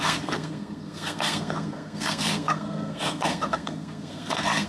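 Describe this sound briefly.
Kitchen knife slicing large red chillies thinly on a wooden cutting board.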